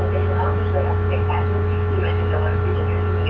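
Steady low electrical hum at near silence, with a faint, muffled voice leaking from the earpiece of a mobile phone held to the ear.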